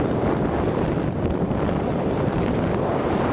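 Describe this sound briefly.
Loud, steady rush of freefall wind buffeting the camera microphone during a tandem skydive.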